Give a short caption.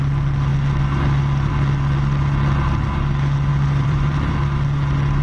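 Ultralight floatplane's pusher engine and propeller running steadily in level flight, a constant low drone with no change in pitch.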